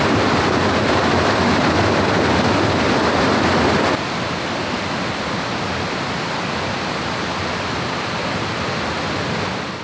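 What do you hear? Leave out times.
Rushing water of a mountain stream, a steady rush.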